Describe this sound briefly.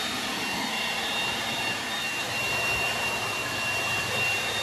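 Milwaukee M18 cordless blower running steadily, a rush of air with a constant high motor whine, blowing water off a wet boiler control.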